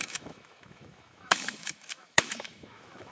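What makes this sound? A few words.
shotgun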